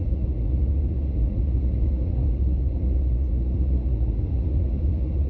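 Steady low rumble of a Boeing 737-900's CFM56-7B turbofan engines and rushing air, heard inside the passenger cabin during the descent on approach.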